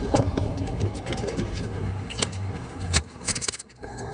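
Scattered light clicks and taps of soldering tools being picked up and handled over a bare circuit board, with a few sharper clicks in the second half, over a steady low hum.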